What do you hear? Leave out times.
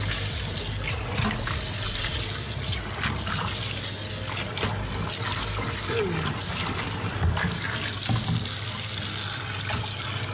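Tap water running steadily into a metal strainer of raw chicken pieces in a stainless steel sink, with a hand turning the pieces in the water. A few sharp clicks and knocks against the metal come now and then.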